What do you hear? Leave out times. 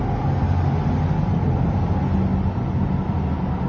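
Steady road traffic on a multi-lane urban road: cars and motorcycles passing, with a continuous hum of engines and tyre noise.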